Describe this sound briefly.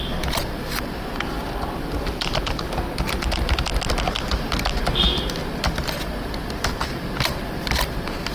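Computer keyboard typing in several quick bursts of keystrokes, with short pauses between the bursts.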